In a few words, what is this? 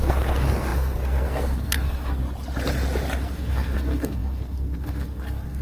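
waves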